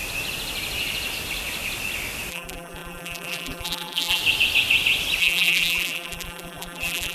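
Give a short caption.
Wild birds calling in spruce forest.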